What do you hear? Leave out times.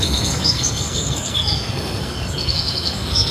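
Small birds chirping and singing in repeated short, rapid high trills, over a steady outdoor background hiss.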